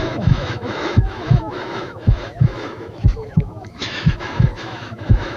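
A slow heartbeat, one double thump (lub-dub) about every second, over a pulsing hiss that thins briefly a little after three seconds in.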